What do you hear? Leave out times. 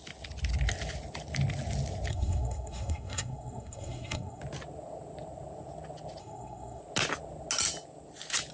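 Sharp plastic clicks and taps as popsicle-shaped plastic molds are opened and handled, coming in three short clusters, with softer squishing and rubbing of the molded slime pieces between them.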